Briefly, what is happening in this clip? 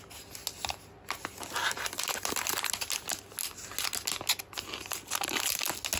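Clear plastic packaging bags crinkling and rustling as hands open them and pull them off small plastic toys: a dense run of crackles with a few brief pauses.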